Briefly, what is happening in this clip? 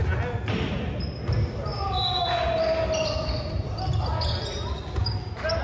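Indoor volleyball rally sounds in an echoing gym: the ball struck again and again and hitting the floor.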